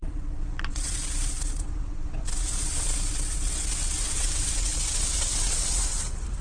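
A car tyre rolling slowly over a stack of yellow honeycomb-textured discs and crushing them, with dense crackling that is loudest from about two and a half to six seconds in, over the low steady hum of the car's engine.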